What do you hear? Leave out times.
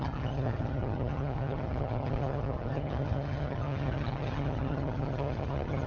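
Tractor running steadily under load while pulling a row-crop cultivator through soybeans at about 4 mph: a constant engine drone under a noisy rush with faint rattles.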